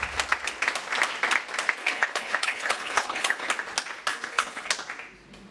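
An audience applauding, the clapping dying away about five seconds in.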